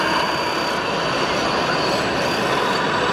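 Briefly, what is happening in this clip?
1/14-scale RC model trucks and machines running: the steady whine of their small electric motors over a dense background din.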